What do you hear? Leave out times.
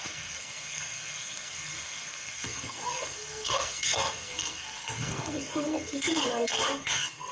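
Poha sizzling softly in a kadhai of fried masala.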